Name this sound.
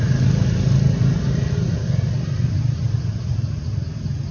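vehicle engine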